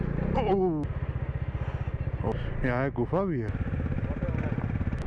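Motorcycle engine running while riding, a steady low pulsing that shifts abruptly about a second in, with a few brief voices over it.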